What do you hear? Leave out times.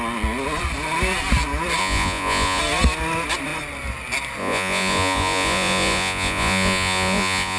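Motocross bike engine revving up and down as it is ridden hard around a dirt track.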